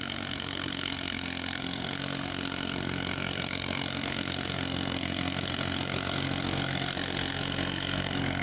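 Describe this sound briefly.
Racing boat's engine running at full speed as the boat approaches, growing steadily louder.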